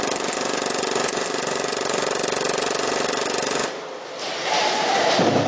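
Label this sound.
airsoft pistol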